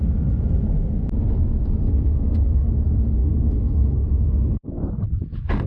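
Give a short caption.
Interior road noise of a vehicle driving on a dirt road.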